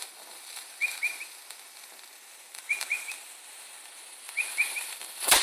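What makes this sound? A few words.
cannon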